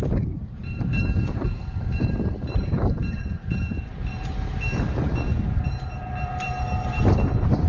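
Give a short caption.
Diesel road-switcher locomotive running as it rolls slowly past close by, a steady low rumble, with a steady high whining tone over it for most of the time.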